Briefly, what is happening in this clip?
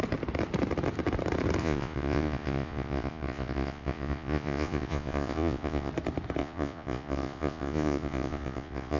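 Aerial fireworks display in full barrage: shells launching and bursting in a rapid, unbroken run of overlapping bangs.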